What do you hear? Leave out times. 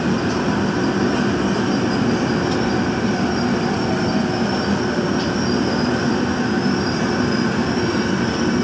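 Daejeon Metro Line 1 subway train running, heard from inside the car: a steady rumble of wheels and motors with a constant low hum.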